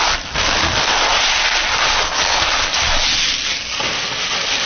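Foil trading-card pack wrapper crinkling and rustling as it is handled, dense at first and fading in the second half.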